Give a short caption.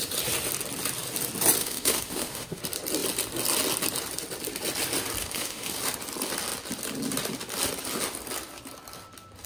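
Gift wrapping paper and tissue paper being torn and crinkled by hand as a present is unwrapped, a continuous rustle with many small crackles.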